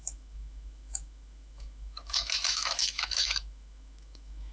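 Typing on a computer keyboard: two separate key clicks, then a quick run of keystrokes lasting about a second and a half as a short file name is typed.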